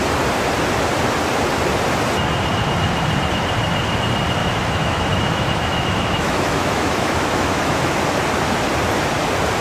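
A steady, even rushing noise with no distinct events. For about four seconds in the middle the hiss is duller, and a faint high steady tone sits within it.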